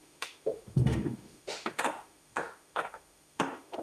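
Handling noise from a Tribit portable speaker being turned around and set on the table, with a thunk about a second in, followed by a run of light clicks and taps as a cable jack and adapter are pushed into its rear input socket.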